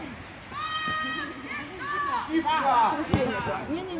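Footballers' voices shouting across an open pitch, with one long high call about a second in. A single sharp thud of a ball being struck comes about three seconds in: a shot on goal.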